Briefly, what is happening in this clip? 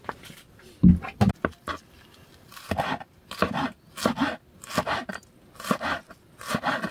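Knife chopping food on a cutting board.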